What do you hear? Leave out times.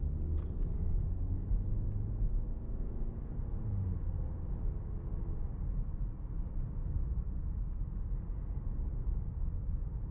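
Cabin sound of a Range Rover Evoque with a 2.0-litre four-cylinder petrol engine and 9-speed automatic.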